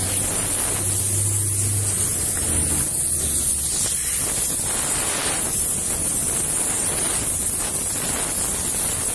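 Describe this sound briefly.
Air hissing steadily out of punctured truck tyres, a loud high-pitched hiss, with scattered short knocks from the knife and hands at the wheels.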